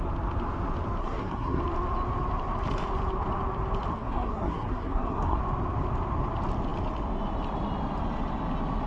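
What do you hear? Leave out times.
Steady vehicle running noise: a constant low rumble with a faint engine hum that slowly rises and falls in pitch.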